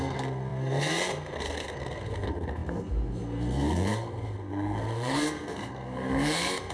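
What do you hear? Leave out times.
BMW E36 sedan's engine running through a newly fitted Varex valved exhaust with twin tailpipes.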